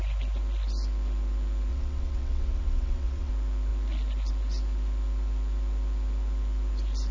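Steady electrical mains hum with a strong low tone and a set of fixed higher overtones. Faint snatches of a man's voice come through a few times: near the start, about four seconds in, and near the end.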